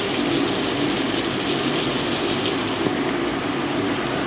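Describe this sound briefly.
Squid in vinegar sauce simmering in a wok.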